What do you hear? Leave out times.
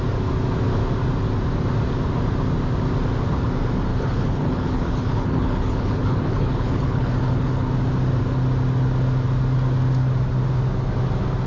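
Volkswagen T5 Transporter's 1.9 TDI four-cylinder diesel (84 PS) running steadily at high autobahn speed, around 160 km/h near its top speed, heard from inside the cabin. Its steady engine drone blends with road and wind noise.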